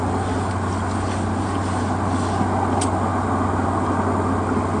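Steady low outdoor rumble with a single faint click about three seconds in.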